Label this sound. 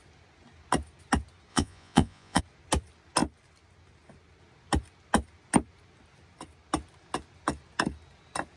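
wood chopping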